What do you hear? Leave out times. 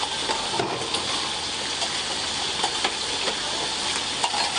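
Soba-shop kitchen at work.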